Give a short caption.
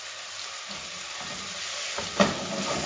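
Kefta meatballs frying in hot olive oil in a pot: a steady sizzling hiss, with occasional short knocks as more raw meatballs are set into the oil.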